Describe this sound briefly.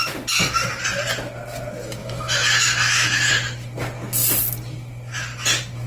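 Hands working on motor wiring.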